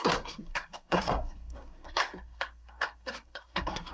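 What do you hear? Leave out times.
Irregular clicks and knocks of hard plastic as a toy dollhouse kitchen cabinet is handled and its back panel is pushed and pried at; the panel is stuck and not yet coming out.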